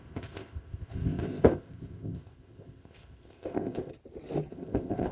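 Hard plastic wheels of a Little Tikes ride-on toy quad rolling over paving tiles: a low, uneven rumble with irregular knocks and clatter as the wheels cross the joints.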